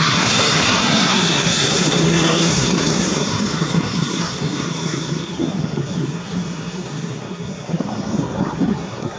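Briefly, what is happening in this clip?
HAL Tejas fighter's jet engine running at high power, first as a steady noise during the take-off run.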